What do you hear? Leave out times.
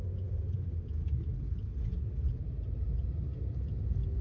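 Low, steady rumble of road and engine noise inside a moving car's cabin, with a few brief sharp clicks scattered through it.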